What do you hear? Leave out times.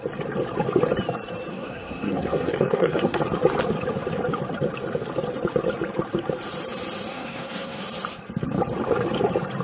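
A scuba diver breathing underwater through a regulator. There are four sharp bursts of high hiss as air is drawn in, and a continuous bubbling rumble of exhaled air between them.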